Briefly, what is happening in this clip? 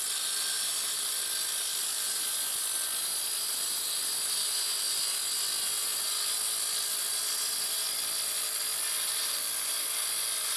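Evolution R210SMS sliding mitre saw, with its 1500 W motor and a diamond blade, grinding steadily through a stone coping stone in one long continuous cut.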